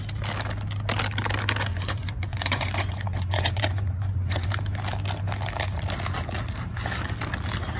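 A sheet of baking paper crinkling and rustling in irregular crackles as it is handled and peeled off a raw bacon lattice, over a steady low hum.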